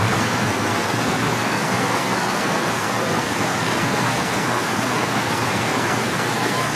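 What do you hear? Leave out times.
Water rushing and splashing over rocks in a landscaped stream, a steady even rush.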